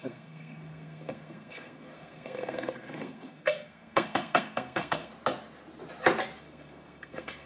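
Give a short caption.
Metal spoon clinking against a mug and a chocolate powder tin as powder is scooped and tipped in.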